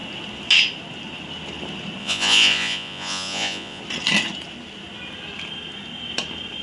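Steel ladle stirring a thin curry in a steel kadhai, clinking sharply against the pan about a second in, again a few seconds later and faintly near the end, with a short swish of stirring in between.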